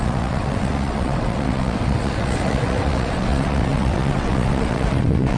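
Steady traffic noise from a jammed multi-lane highway. Near the end, wind buffets the phone's microphone in loud low rumbles.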